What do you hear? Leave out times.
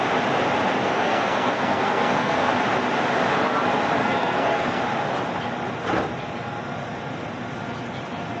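Electric commuter train heard from inside the carriage at a station platform: a steady hum and rumble of running equipment.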